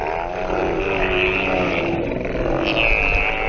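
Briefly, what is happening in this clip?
Steller sea lions calling, several low, wavering bellows and growls overlapping one after another, over a steady low rumble.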